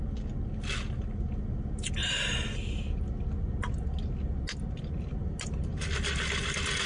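Sipping a drink through a plastic straw from a tumbler, with a short hissing slurp about two seconds in, then a few small sharp clicks. A steady low hum of a car cabin runs underneath, and a broad hiss sets in near the end.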